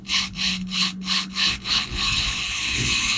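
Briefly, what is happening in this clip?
Fishing reel paying out line as live bait is lowered to the bottom.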